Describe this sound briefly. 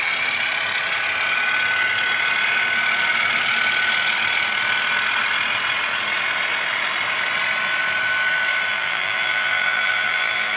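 Model trains running on a layout: a steady whine from the locomotive motors over the rattle of wheels on the track, with little bass.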